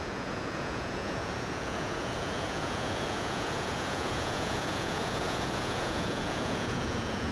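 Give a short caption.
Onboard audio of an FPV model aircraft in flight: a steady rush of wind and propeller noise, with a motor whine that slowly rises and falls in pitch.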